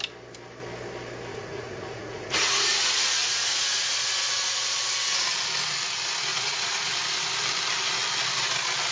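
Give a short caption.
Portland 14-inch corded electric chainsaw running and cutting into the trunk of a dead peach tree.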